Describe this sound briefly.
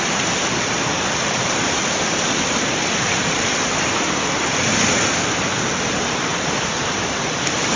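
Steady rushing of strong wind across the microphone, mixed with choppy lake water.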